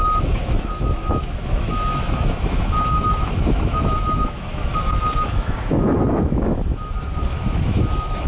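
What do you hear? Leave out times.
Backup alarm of heavy construction equipment beeping: one steady tone repeated in even pulses, over a low engine rumble.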